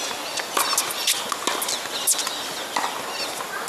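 Tennis rally on a hard court: a series of sharp pops from the ball striking rackets and bouncing, about six in all, with the players' footsteps.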